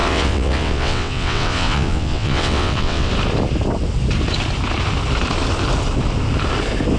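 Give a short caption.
Wind buffeting the microphone of a mountain bike's action camera over the rumble of tyres rolling on a dirt and gravel trail, with frequent knocks and rattles from the bike over rough ground.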